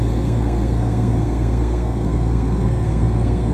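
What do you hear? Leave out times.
Steady low hum and rumble inside an electric commuter train, with several steady tones from the onboard equipment.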